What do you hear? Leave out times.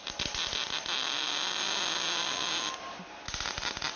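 MIG welding arc crackling steadily in two runs.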